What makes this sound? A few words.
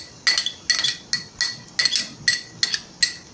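glass bowl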